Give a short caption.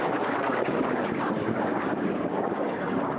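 Aerotech N2000 White Lightning high-power rocket motor burning at liftoff.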